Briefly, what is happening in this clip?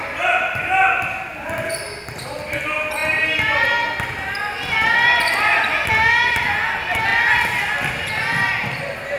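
A basketball dribbled and bouncing on a hardwood gym floor, with short impacts scattered throughout. Players' and onlookers' voices call out indistinctly the whole time.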